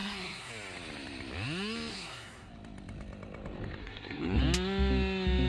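Two-stroke chainsaw revved in a few rising and falling blips. From about four seconds in it is held at full throttle as the chain bites into a eucalyptus limb, running steady and loud.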